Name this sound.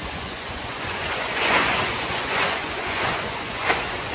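tent fabric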